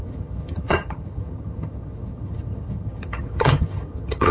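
Two sharp knocks of the glass mixing bowl and the KitchenAid Professional stand mixer being handled. Then, near the end, the mixer's electric motor switches on and runs steadily.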